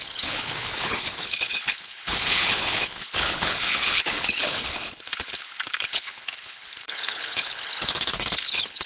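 Electric angle grinder cutting through the steel collar of an old gas bottle, a harsh grinding with a high whine, in several bursts with short pauses. It stops a little over halfway through, leaving quieter metal clatter and one more short burst near the end.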